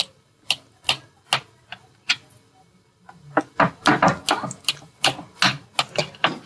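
Knife blade clicking against the bottom of a glass dish as it cuts through set barfi: a few sharp, spaced-out clicks, a short pause, then a quick run of clicks in the second half.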